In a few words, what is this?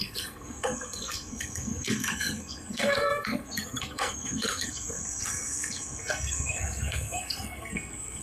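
handling noise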